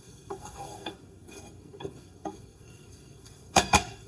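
Wooden spatula stirring and scraping an egg and vegetable scramble in a nonstick frying pan: a few soft scrapes and taps, then two loud sharp knocks about three and a half seconds in.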